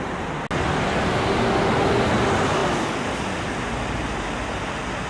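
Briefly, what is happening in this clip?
City street ambience with passing traffic.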